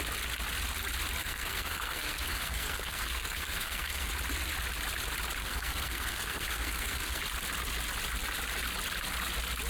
dresden, hauptstraße, small classic fountain
soundmap d: social ambiences/ in & outdoor topographic field recordings